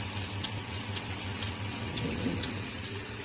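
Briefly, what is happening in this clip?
Melasty portable milking machine running.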